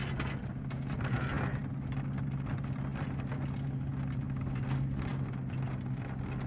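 Steady engine drone and road noise heard from inside a moving vehicle, with frequent small rattles and knocks.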